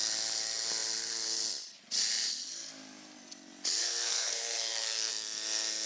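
Corded electric concrete hammer running with its pointed bit driven into concrete, a motor whine over a hard hiss. It eases off for about two seconds around the middle, then winds back up and runs again until just before the end.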